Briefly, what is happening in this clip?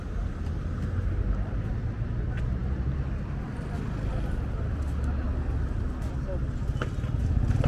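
Busy city street.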